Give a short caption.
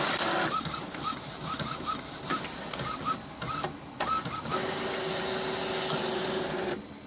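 Epson WorkForce WF-2750 inkjet all-in-one printing a page. Clicks and short motor whirs come first as it feeds the paper.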